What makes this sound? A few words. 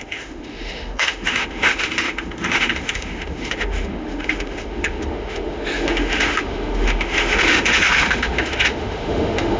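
stand fan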